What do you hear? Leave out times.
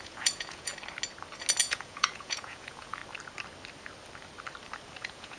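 Ragdoll cat crunching dry kibble from a stainless steel bowl: bursts of sharp crunches with quieter pauses between.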